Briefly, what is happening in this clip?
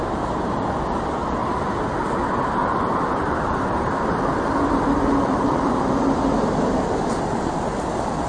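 Steady city street traffic noise.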